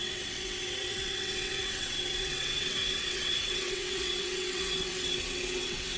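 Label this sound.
vacuum cleaner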